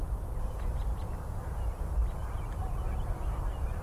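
Open-air ambience: a low steady rumble with faint, scattered bird calls.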